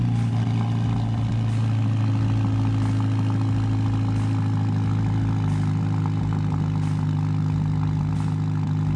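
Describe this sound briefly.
Ferrari Roma's twin-turbo V8 starting up.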